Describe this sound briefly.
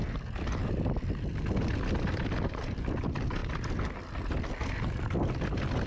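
Mountain bike descending at speed: wind buffeting the microphone, with the steady rattle and clatter of the tyres and frame over the trail surface.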